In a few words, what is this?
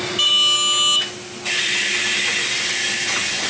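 tram door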